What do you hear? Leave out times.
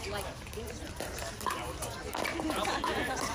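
Pickleball paddles striking balls.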